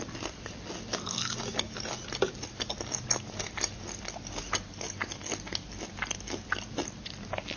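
Close-miked chewing and biting of a breaded McDonald's chicken nugget: a run of small wet crackling clicks, with a sharper crunch of a bite near the end.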